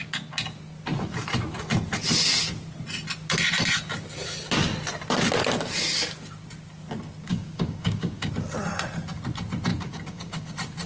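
An end cap being worked off the end of a T-slot roof-rack crossbar by hand: scattered small clicks and knocks, with a few louder clunks and scrapes between about three and a half and six seconds in.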